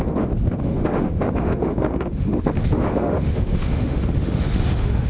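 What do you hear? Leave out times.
Light single-engine propeller airplane landing on a grass strip and rolling out past at low throttle, with wind buffeting the microphone.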